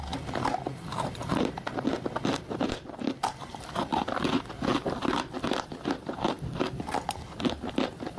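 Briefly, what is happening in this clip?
Close-miked crunchy bites into dry, crumbly clay-like blocks.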